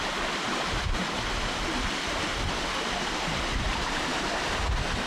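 Steady rushing of a small waterfall, an even hiss of running water, with a soft low bump about a second in.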